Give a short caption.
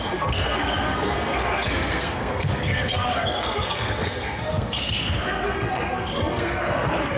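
Basketball game in a large gym: a ball bouncing on the hardwood court with scattered sharp knocks, under indistinct chatter from players and spectators, all echoing in the hall.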